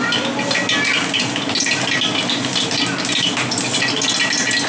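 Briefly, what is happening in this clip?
Oil heating in an iron kadai over a gas burner.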